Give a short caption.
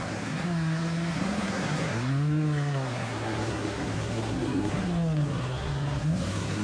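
Off-road 4x4 SUV engines revving up and down again and again as the cars labour through deep mud ruts. The pitch climbs and drops in repeated sweeps.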